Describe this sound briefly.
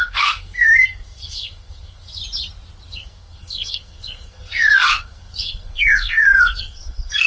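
Small birds chirping.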